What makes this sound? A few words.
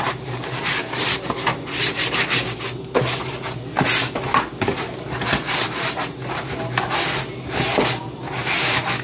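towel rubbing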